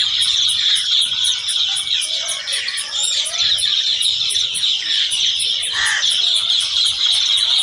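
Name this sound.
baby bird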